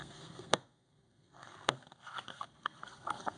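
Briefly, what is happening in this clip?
Paper rustling and crackling as a large picture book is handled and a page is turned, with a few sharp clicks.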